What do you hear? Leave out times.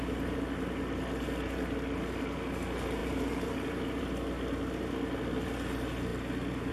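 Steady low drone of a large container ship's diesel machinery, a constant hum with a deep rumble beneath, unchanging throughout.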